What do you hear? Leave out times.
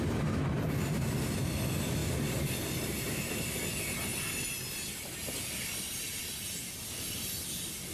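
Freight cars of a mixed manifest train (boxcars, covered hoppers and tank cars) rolling past on steel wheels: a steady rumble of wheels on rail.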